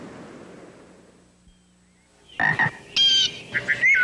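A fading hiss dies to near silence, then from about two and a half seconds in come loud, repeated frog-like croaking calls with a few high pitched squeaks among them.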